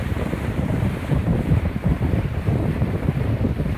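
Wind rumbling unevenly across the microphone over the steady rush of a moving boat's bow wave breaking through the water.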